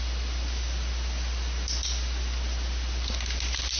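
A few faint, short clicks of a computer mouse and keyboard, once about two seconds in and a few more near the end, over a steady low electrical hum.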